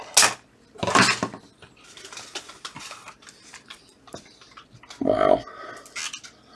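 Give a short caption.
Plastic rustling and sharp clicks as gloved hands handle a sealed 1975 Topps cello pack in its plastic protective sleeve.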